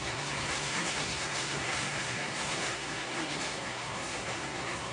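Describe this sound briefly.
A cocktail shaker being shaken hard, a little away from the microphone.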